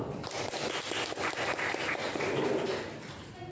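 A small group of people clapping, a short round of applause with some voices mixed in.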